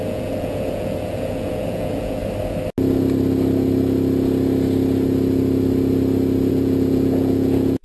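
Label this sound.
hum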